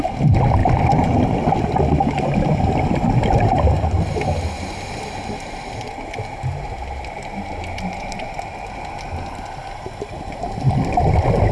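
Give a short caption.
Underwater scuba diver's regulator breathing.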